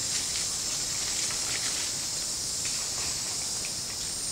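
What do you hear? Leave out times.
Rainforest insect chorus: a faint, steady high-pitched hiss.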